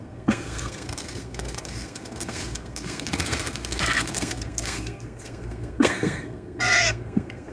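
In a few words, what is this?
grackle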